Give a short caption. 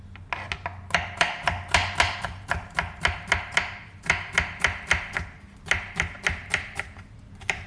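Chef's knife chopping green bell pepper on a wooden cutting board.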